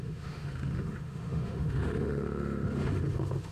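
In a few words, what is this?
lion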